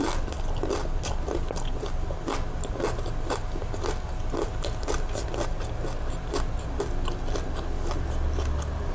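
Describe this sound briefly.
Close-miked chewing of crunchy food with the mouth closed: a steady run of soft crunches and small wet clicks.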